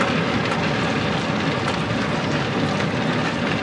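Heavy vehicle engine running hard, a steady noisy rumble with rattling.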